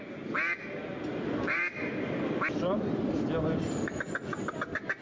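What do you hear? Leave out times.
Hand-blown duck call sounding runs of quacks, some as separate spaced quacks and some as fast rattling chatter, broken by short pauses.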